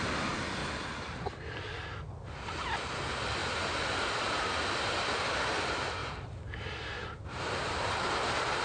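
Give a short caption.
Long, steady breaths blown into a hand-held tinder bundle to coax an ember into flame.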